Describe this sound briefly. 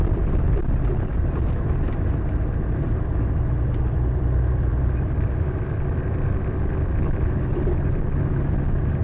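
Detroit diesel engine of a Western Star truck running steadily while driving, heard from inside the cab. Its engine note changes a few times.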